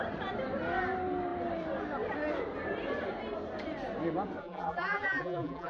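Indistinct chatter of many people talking at once, with overlapping voices throughout and no single speaker standing out.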